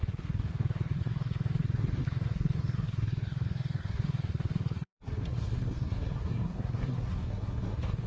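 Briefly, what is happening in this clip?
Motorcycle engine running steadily under way, with wind on the microphone.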